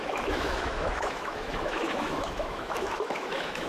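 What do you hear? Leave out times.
The silty Paria River flowing fast, running high with spring snowmelt: a steady rush of water.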